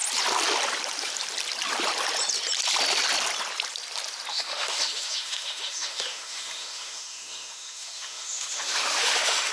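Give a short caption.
Kayak paddle strokes.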